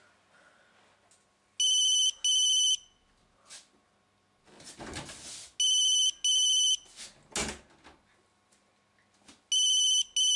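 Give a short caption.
Telephone ringing in a double-ring pattern.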